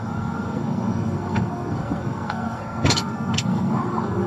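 A shotgun being handled and wiped down with a cloth, giving two sharp metallic clicks about three seconds in, half a second apart, over a steady low rumble.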